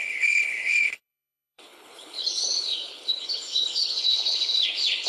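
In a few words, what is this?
cricket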